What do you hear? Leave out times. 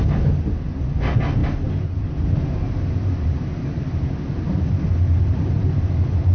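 Interior running noise of a Metro Transit Siemens S70 light-rail car under way: a steady low rumble.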